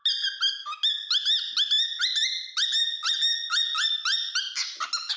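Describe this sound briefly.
Cockatiel singing and chattering.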